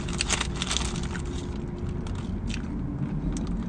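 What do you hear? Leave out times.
Eating sounds inside a car: paper food wrappers crinkling and chewing.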